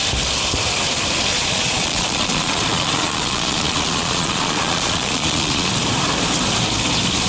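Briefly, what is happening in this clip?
Hands and a sponge scrubbing a wet, soapy acrylic painting to wash the silicone off, over a steady hiss of light rain.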